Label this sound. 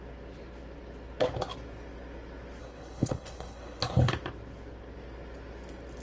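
scissors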